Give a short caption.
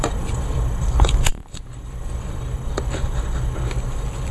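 Small cardboard box being handled.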